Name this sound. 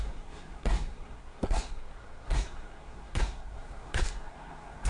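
punching bag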